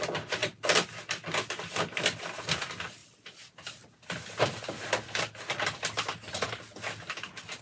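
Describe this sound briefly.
Handling noise.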